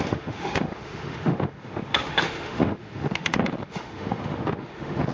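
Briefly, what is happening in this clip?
Wind buffeting the microphone of a moving bicycle.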